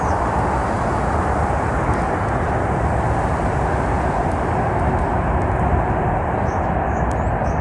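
A steady rushing noise with no rhythm, and a few faint, short, high calls of starlings about six to seven seconds in.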